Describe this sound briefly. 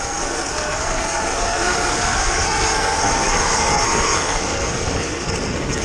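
Modified electric scooter's brushless outrunner motor whining as it accelerates.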